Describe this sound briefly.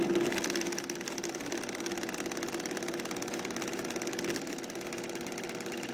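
Drill press motor starting and running with a steady hum while its bit bores down through the lens housing of a Nikon CoolPix compact camera.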